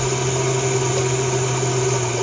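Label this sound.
forge blower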